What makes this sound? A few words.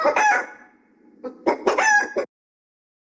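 chicken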